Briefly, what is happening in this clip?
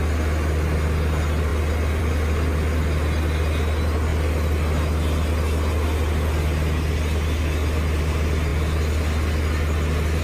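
Electric grinder with a small grinding stone sharpening the carbide buttons of a borewell drill bit, a thin high whine that rises and falls, over a loud, steady low engine drone.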